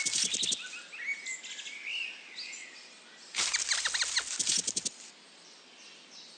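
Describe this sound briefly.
Bird calls: a sharp squeak.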